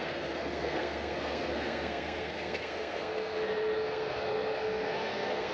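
Jet airliner engines running: a steady, loud rush of engine noise, with a steady whine coming in about three seconds in.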